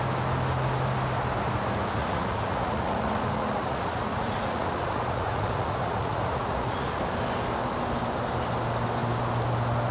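Outdoor ambience: a steady low hum under an even rushing background noise, with a few faint, short, high bird chirps scattered through.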